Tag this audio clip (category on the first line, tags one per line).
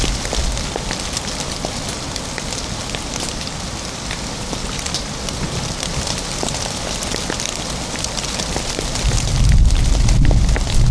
Soundscapes > Nature
Storm
Lightning
Thunderstorm
Weather
Rain
Thunder